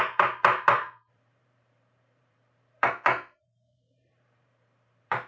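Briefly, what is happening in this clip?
Sharp knocks of a hard plastic card holder being handled and tapped on a tabletop. After a faint first tap there is a quick run of about six knocks.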